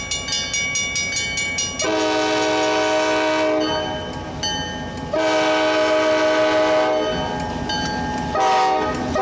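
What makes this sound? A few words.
train horn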